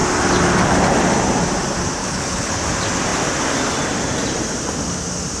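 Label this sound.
wind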